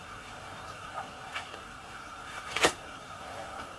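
A few faint taps and clicks from a diamond painting canvas being handled on a light pad, the sharpest almost three seconds in, over a faint steady hum.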